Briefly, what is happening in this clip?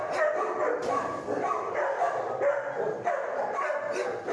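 Many shelter dogs barking and yipping over one another without a pause.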